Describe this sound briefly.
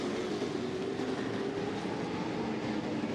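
A pack of Super Pro Truck race engines running at racing speed, their overlapping engine notes rising and falling as the trucks come through the turns and go down the straights.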